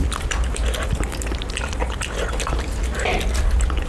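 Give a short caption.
Close-up eating sounds: biting and wet chewing of curry, rice and meat eaten by hand, a dense stream of clicks and squelches.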